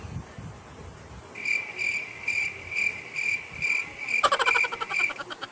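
High-pitched chirping calls repeating about twice a second for several seconds, joined near the end by a quick rattling croak, like frogs or insects calling at night.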